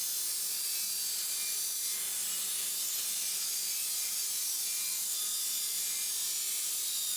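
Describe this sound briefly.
Steel knife blades being ground on motor-driven grinding wheels: a steady, harsh grinding over the hum of belt-driven workshop machinery.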